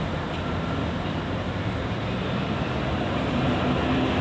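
Steady rumble of city street traffic and vehicle engines, with a low engine hum that grows a little louder near the end.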